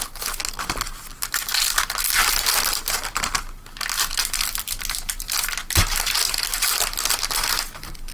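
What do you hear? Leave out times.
Foil trading-card pack wrappers being torn open and crinkled by hand, in irregular bursts of rustling with short pauses between.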